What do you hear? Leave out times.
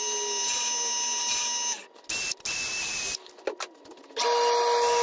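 Wood lathe running with a steady motor hum.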